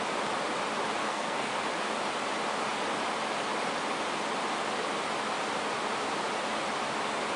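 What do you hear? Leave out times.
Steady rush of a partly iced-over river running through rapids and over a low weir.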